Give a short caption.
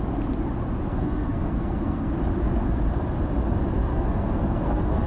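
Street traffic with a streetcar passing close by.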